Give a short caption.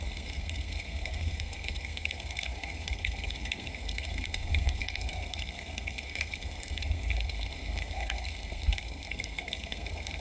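Underwater sound heard through a GoPro's waterproof housing. A steady low rumble of moving water runs under a hiss, with scattered sharp clicks and crackles, two of them louder than the rest.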